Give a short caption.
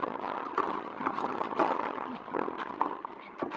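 Tennis match on a clay court: irregular sharp knocks and clicks over a steady low murmur.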